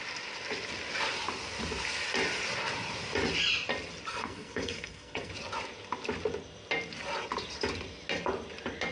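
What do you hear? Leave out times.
Wooden spatula stirring and scraping chicken, potatoes and masala frying in a pot, with a steady sizzle and irregular knocks against the pot.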